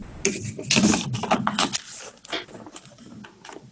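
Sheets of paper rustling and crinkling as a packet of documents is handled, in a cluster of rustles over the first two seconds, then only faint scattered rustles.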